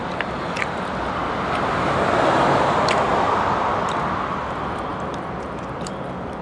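A vehicle passing nearby, its noise swelling and fading around the middle. A few faint crackles come as crispy fried pork knuckle skin is pulled apart by hand.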